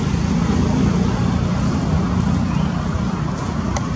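Steady low rumble with a hiss over it, outdoor background noise, and a single faint click near the end.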